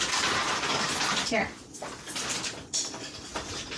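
Pet dogs panting and stirring while being handed treats, with a single sharp click about three seconds in.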